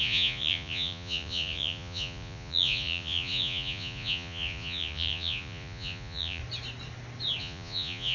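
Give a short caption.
A flock of purple martins chirping and chattering without pause in flight, adults calling to newly fledged young. A faint steady low hum runs underneath.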